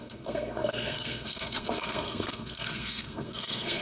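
Soft rustling of parchment paper with scattered light clicks and taps as the paper is handled and folded over a bag of cannabis flower on the rosin press plate.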